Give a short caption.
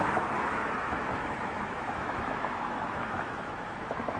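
Road traffic noise outdoors.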